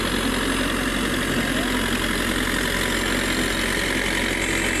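Backhoe loader's diesel engine running steadily as it pushes soil with its front bucket, with a higher-pitched noise growing louder near the end.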